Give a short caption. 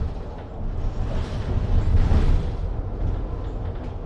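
Mercedes-Benz city bus on the move, heard from inside: a steady low engine and road rumble.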